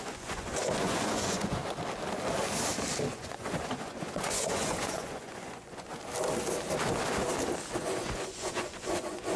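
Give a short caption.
Fabric-covered cardboard panel being pushed, scraped and knocked against the wooden inside of a trunk, with irregular rubbing and sharp knocks. It is a tight fit, and the panel catches on tacky spray adhesive.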